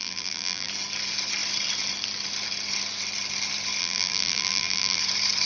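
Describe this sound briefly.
Vintage Märklin H0 model train running on metal M-track, its motor and wheels rattling over a steady hum.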